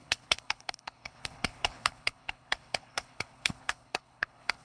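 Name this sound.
tapping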